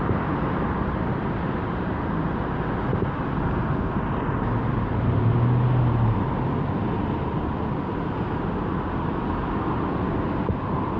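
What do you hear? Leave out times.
Steady outdoor roar of open-air ambience.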